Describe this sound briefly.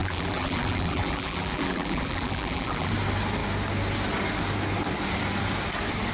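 Hot melt gluing machine for PET plastic boxes running with a steady low hum, with a few scattered clicks and light knocks.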